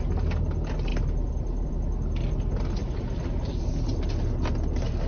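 Car running, a steady low rumble heard inside the cabin as it moves off, with a few light clicks.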